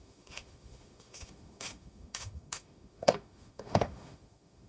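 Putty knife scraping and clicking against a plastic lid heaped with putty, about eight short strokes, ending in two louder knocks about three and four seconds in as the knife is set down on the lid.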